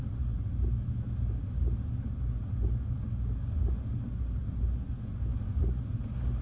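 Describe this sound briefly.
Hurricane-force wind buffeting the microphone: a loud, low rumble that keeps swelling and easing with the gusts.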